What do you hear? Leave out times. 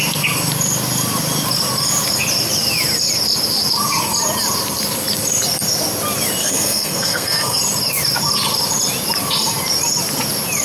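Insects chirring steadily in a high, pulsing drone.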